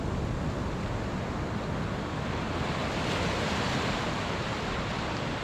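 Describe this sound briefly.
Ocean surf breaking and washing up the beach in a steady rush.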